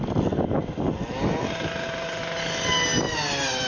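Chainsaw engine revving, its pitch sliding up and down, held steady at high speed for about two seconds in the middle.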